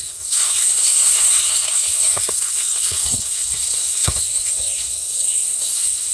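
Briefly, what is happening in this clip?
Marinated steaks and corn sizzling on an electric tabletop grill.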